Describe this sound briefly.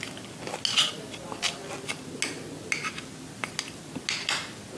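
Metal spoon clicking and scraping against an oyster shell as the oyster meat is scooped out: a run of irregular, sharp clicks and ticks, a few of them louder.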